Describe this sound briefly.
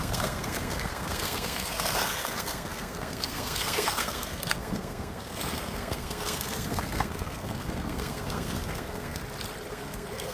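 Wind blowing across the microphone over choppy river water lapping at the bank, as a steady rushing noise that swells a few times.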